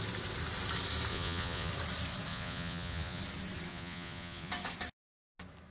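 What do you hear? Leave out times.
Corn-floured horse mackerel frying in hot sunflower oil in a pan, a steady sizzle, as the fish are turned with metal tongs.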